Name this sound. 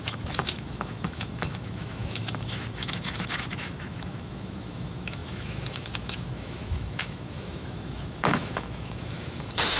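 aerosol spray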